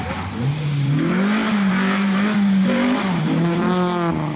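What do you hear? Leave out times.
Rally car engines driven hard through corners, one car after another: the engine note climbs and falls again and again with throttle lifts and gear changes.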